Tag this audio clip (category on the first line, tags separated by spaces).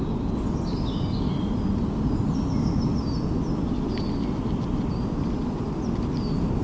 Soundscapes > Nature
modified-soundscape Dendrophone phenological-recording field-recording sound-installation